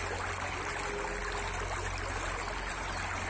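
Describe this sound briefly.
A fast, shallow riffle of a river rushing steadily over stones.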